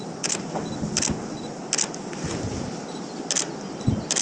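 Five short, sharp clicks at uneven intervals, roughly one a second, over a faint steady hiss.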